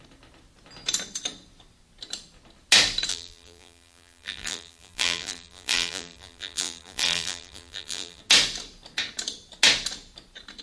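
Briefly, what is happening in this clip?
A wrench clinking and clicking on the nylock nuts of a magnesium transmission case as the nuts are backed off.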